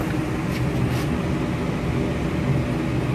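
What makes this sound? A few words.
machine hum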